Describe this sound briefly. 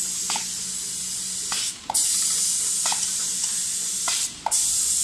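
Automatic spray-painting machine's gantry-mounted spray gun hissing steadily as it atomises paint over wooden kitchen cabinet door panels.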